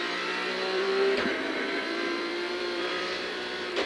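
Rally car engine running under load, heard over the crew's intercom; its pitch steps about one and a half seconds in, then holds fairly steady and eases slightly. A short click near the end.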